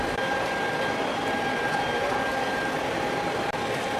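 Steady background noise of a large exhibition hall: an even hiss-like hum with a faint steady high tone running through it.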